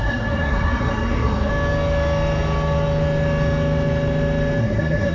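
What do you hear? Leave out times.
Helicopter in cruising flight heard from inside the cabin: a steady low rotor rumble under several constant engine and transmission whines.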